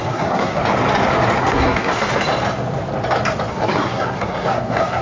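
Casters of a heavy wheeled crate rolling and rattling over asphalt as it is pushed along, with a steady run of small knocks and clatters from the load on top.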